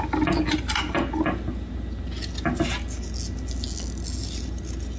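Small handling noises from a ceramic elephant planter being turned in gloved hands: about five light clicks and taps in the first three seconds, then near silence.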